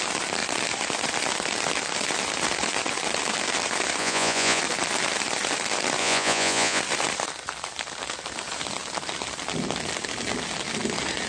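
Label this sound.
rain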